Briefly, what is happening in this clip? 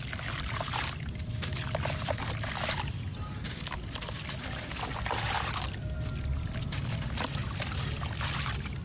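A wet sand-cement block being squeezed and crumbled by hand over a tub of muddy water: gritty crumbs and sand dribble and splash into the water, which sloshes as the block is dipped.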